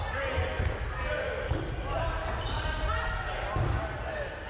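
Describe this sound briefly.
Dodgeballs repeatedly bouncing on a wooden gym floor and smacking off players, with many sharp hits throughout, amid overlapping shouts and chatter from the players, echoing in a large gymnasium.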